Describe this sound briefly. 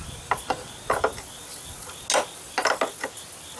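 Hand-operated chain hoist being worked with the heavy outboard hanging from it.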